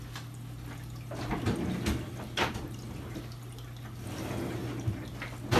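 Steady low hum of running aquarium powerheads and pumps with faint water trickling and dripping, broken by scattered soft clicks and rustles of handling. A short thump near the end is the loudest sound.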